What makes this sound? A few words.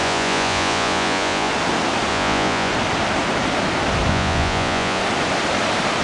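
ocean surf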